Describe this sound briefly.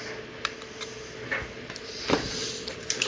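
Power cords, a plastic wall adapter and a USB plug being handled on a wooden bench: scattered clicks and knocks over a steady hum.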